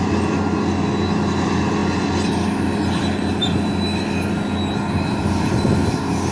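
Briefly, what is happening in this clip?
Several large hydraulic crawler excavators working together: diesel engines running under load with hydraulics working the booms and grabs, a steady mechanical drone with a high whine over it.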